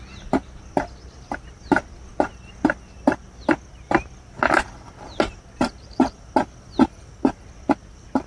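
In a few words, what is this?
plastic bottle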